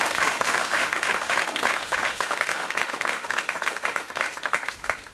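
Audience applauding: many hands clapping at once, starting suddenly, then thinning to scattered single claps near the end before stopping.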